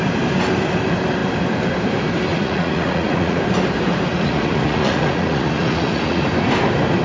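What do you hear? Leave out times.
A train rolling past, its steel wheels clattering over rail joints with scattered sharp clicks.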